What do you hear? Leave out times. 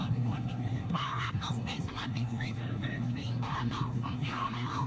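Steady low hum of refrigerated supermarket meat display cases, with indistinct voices talking on and off in the background.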